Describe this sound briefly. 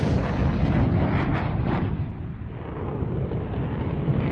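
Dense, rushing aircraft-engine noise.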